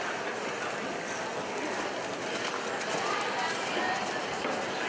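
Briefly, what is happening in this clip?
Indistinct background voices with a horse's cantering hoofbeats on soft arena footing, and a few faint clicks.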